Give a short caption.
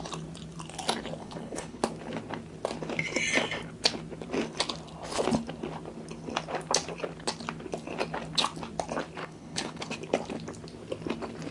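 Close-miked chewing of creamy fettuccine pasta, a steady stream of small wet mouth clicks and smacks. A metal fork twirls pasta against a wooden platter now and then.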